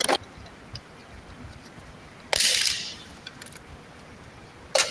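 Handling noise from plastic electrical fittings: an air-conditioner switch and its surface box knocking on a tabletop. There is one sharp clack with a short rustle after it about two and a half seconds in, and another clack near the end.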